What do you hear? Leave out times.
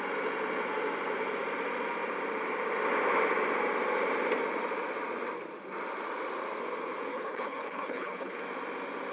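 Dresser TD15C crawler bulldozer's diesel engine running as the machine pushes soil with its blade, swelling and easing a few times with short dips in between.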